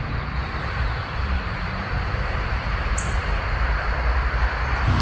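Steady low outdoor background rumble, with one brief high chirp about two and a half seconds in and the rumble swelling slightly near the end.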